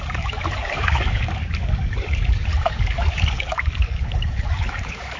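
Small ripples of shallow seawater lapping over pebbles at the water's edge, with faint scattered trickles and splashes. A steady low wind noise on the microphone runs under it.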